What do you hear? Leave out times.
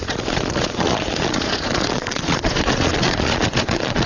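Potting soil pouring out of a plastic bag of Espoma Organic Potting Mix into an urn: a continuous crackling rustle of falling soil and the crinkling plastic bag.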